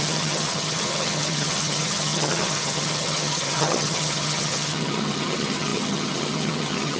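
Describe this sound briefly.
Steady mechanical hum with a loud hiss over it, the running of a fish-grilling kitchen's equipment.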